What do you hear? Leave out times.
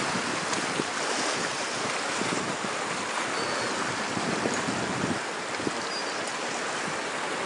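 Wind blowing over the microphone and choppy lake water washing, a steady rushing noise.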